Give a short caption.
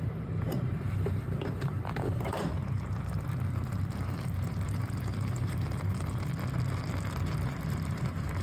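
Steady low hum of a kitchen while a pot of vegetables cooks on the stove.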